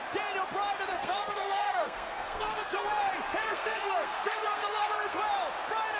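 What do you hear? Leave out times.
A huge stadium crowd cheering and shouting without a break, with scattered sharp slams and knocks from wrestlers and steel ladders hitting the ring.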